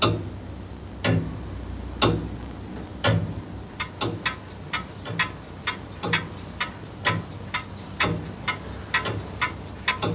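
Mechanical pendulum clocks ticking: a slow, even tick about once a second, joined about three and a half seconds in by faster ticks out of step with it, as several clocks tick together.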